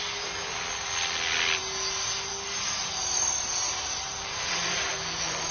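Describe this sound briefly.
T-Rex 500 electric model helicopter in flight overhead: a steady high whine, with the rotor's whoosh swelling and fading several times as it moves about.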